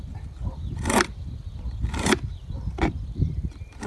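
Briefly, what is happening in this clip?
Irregular knocks and scrapes of a hive tool working on a wooden beehive box, scraping it clean, over a low rumble of wind on the microphone.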